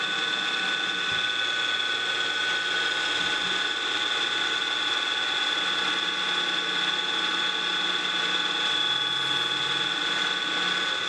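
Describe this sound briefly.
Milling machine spindle running with an end mill cutting UHMW plastic: a steady high whine made of several constant tones over a noisy cutting sound, with lower hums that come and go.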